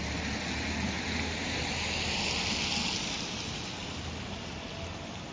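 Street traffic on a rain-wet road: tyre hiss from a passing vehicle swells to a peak about two seconds in and fades, over a low traffic rumble.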